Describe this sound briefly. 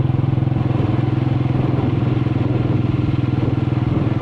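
Motorcycle engine running steadily at a constant pitch while under way.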